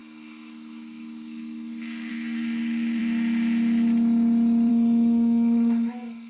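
Amplified guitar feedback: one steady low tone with overtones swelling over about four seconds to very loud, held, then cut off suddenly about five and a half seconds in. A hiss rises above it for a couple of seconds midway.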